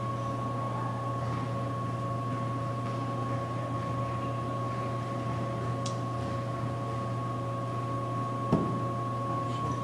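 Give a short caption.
Steady electrical or mechanical hum with a faint high whine, as from an appliance or ventilation unit.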